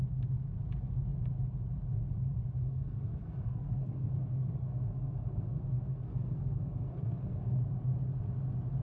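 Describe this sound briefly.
Car driving at steady speed, heard from inside the cabin: a continuous low rumble of engine and tyre noise.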